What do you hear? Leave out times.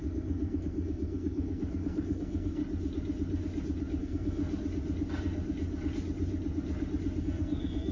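Inside a 719 series 5000-subseries electric train car: the sliding doors open and later close.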